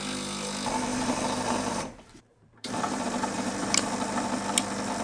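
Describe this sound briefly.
Lelit Grace espresso machine's vibratory pump humming steadily as it pulls a shot of espresso.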